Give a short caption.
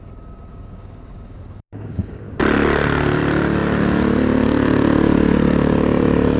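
UH-1Y Venom helicopter's twin turboshaft engines and rotor running steadily, heard from on board at the door-gun position.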